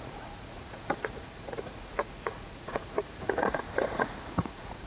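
Irregular light clicks and taps, a dozen or so, from the small plastic spool of a winter pike tip-up being handled and turned as its line is set over the ice hole.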